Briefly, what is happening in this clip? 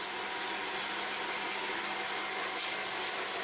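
Potter's wheel running with a steady motor hum while wet clay is pressed down and centered by hand on the spinning wheel head.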